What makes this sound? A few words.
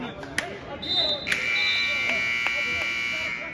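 buzzer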